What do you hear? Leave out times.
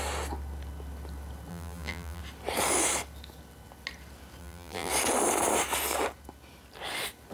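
Naengmyeon cold noodles slurped loudly, four slurps.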